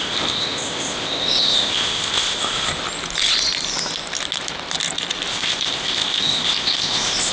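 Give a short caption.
Scattered clicks and scrapes of a wooden spoon in a metal mess tin as rice is mixed with soy-marinated crab, with birds chirping.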